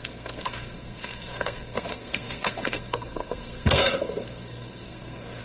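Scattered light wooden knocks and clicks, then one heavy thud about three and a half seconds in as a large 8x8 timber beam is shifted and its end set down on its wooden supports.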